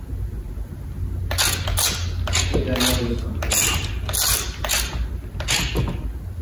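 Toy robot gun turret's servo motors making short whirring, clicking movements as it pans and tilts its gun. About one and a half seconds in, some eight separate quick movements follow one another.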